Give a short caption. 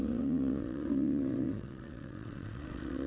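KTM EXC-F 250 Six Days' single-cylinder four-stroke engine under way close to the microphone, rising in pitch through the gears and dropping at each shift.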